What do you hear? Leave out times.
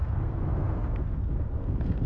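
Loud, steady wind buffeting on an action camera's microphone during a downhill ski run, with skis hissing and scraping over packed snow underneath.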